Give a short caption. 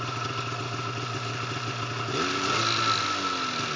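Arctic Cat snowmobile engine running under way in deep snow, revving up and easing back several times, with a steady high whine throughout.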